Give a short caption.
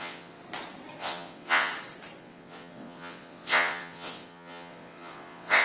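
Body percussion in a steady rhythm.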